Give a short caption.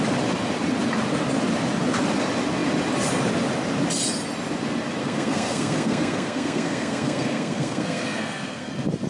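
Autorack freight cars rolling past: a steady rumble of steel wheels on rail with sharp metallic clicks now and then.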